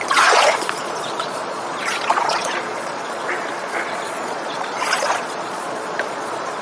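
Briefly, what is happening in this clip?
Beach ambience: a steady hiss of water along the shore.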